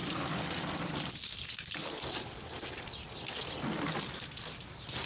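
Water from a garden hose spraying and splashing onto a car's rear window and bodywork, with a couple of brief breaks in the spray.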